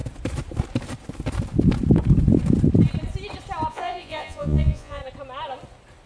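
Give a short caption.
Hoofbeats of a horse trotting and cantering on grass while being lunged in a circle, with irregular dull thumps.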